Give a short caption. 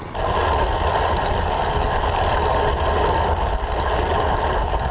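Wind rushing over a bicycle-mounted camera's microphone while riding, with tyre and road noise.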